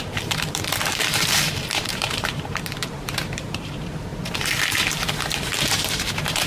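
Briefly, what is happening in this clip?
Small clear plastic bags of round diamond-painting drills crinkling as they are handled, with the drills shifting inside. The crinkling comes in bouts.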